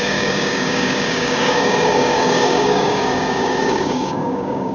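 Spindle of a CNC-converted Precision Matthews PM-30MV mill running at about 2,500 RPM, a steady whine with a few held tones, while a number 7 drill plunges through a brass bar. The sound dies away near the end.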